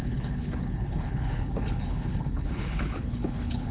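Steady low background rumble with a few faint light clicks.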